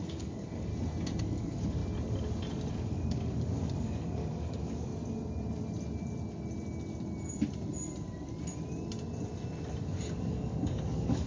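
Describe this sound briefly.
Irisbus Citelis 12M city bus heard from inside while it drives: its Iveco Cursor 8 diesel engine and Voith automatic gearbox run with a low drone that shifts with speed, and a thin high whine slowly rises and falls.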